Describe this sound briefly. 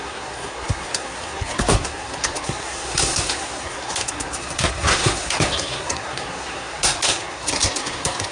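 Plastic screen bezel of an HP EliteBook 8570p laptop being pried off with a small flathead screwdriver: irregular sharp clicks and snaps as its clips pop loose, with handling scrapes on the plastic.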